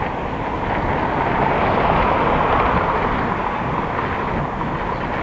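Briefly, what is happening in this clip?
Wind rushing over the microphone of a moving bicycle, mixed with passing street traffic.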